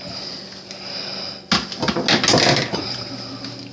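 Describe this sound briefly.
Aluminium foil crinkling and rustling as it is handled and folded by hand, with a few sharp clicks and knocks.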